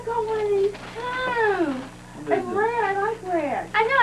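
A cat meowing repeatedly: four or five long, drawn-out meows that arch and waver in pitch.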